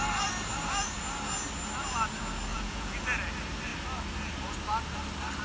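A man's voice trailing off, then a few brief scattered vocal fragments over a steady low background rumble.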